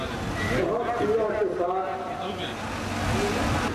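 A man talking over a public-address loudspeaker, the amplified voice loud and echoing.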